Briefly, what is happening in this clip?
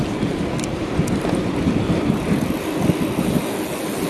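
Wind rushing over the microphone with bicycle tyres running on asphalt at speed: a steady, noisy rush.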